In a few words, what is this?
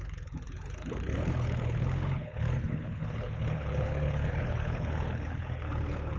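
tractor engine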